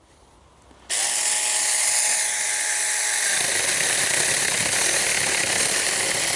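Saker battery-powered mini electric chainsaw starting about a second in and sawing through a branch of a log. Its steady motor whine fades about three and a half seconds in while the loud sawing noise carries on.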